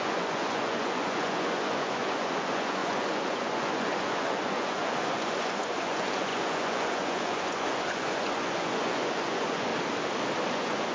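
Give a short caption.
Fast, shallow mountain river rushing over rocks and rapids: a loud, steady roar of running water.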